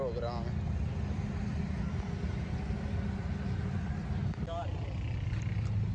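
A steady, loud low rumble throughout, with a fainter hiss above it.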